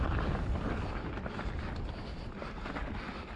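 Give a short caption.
Wind buffeting a helmet-mounted action camera's microphone, with the rumble of mountain-bike tyres on a dirt trail during a fast descent.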